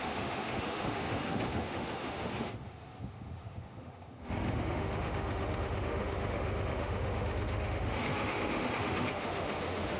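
Hino J08C truck diesel engine running, cut together from several short clips, with one quieter stretch about two and a half seconds in. The engine has an abnormal noise and back compression (blow-by) after overheating, pushing oil out of the dipstick tube.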